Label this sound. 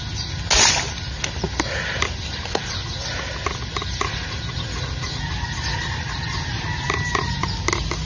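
air rifle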